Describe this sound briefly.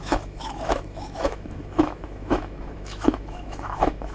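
Close-up crunching and chewing of chunks of freezer frost.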